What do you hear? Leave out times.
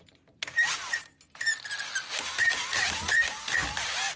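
Cordless drill used as a variable-speed motor, turning a pulley shaft held in its chuck.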